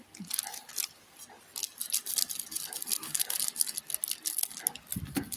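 Foil trading-card booster pack crinkling as it is handled and cut open with scissors: a run of quick rustles and snips, with a dull thump near the end.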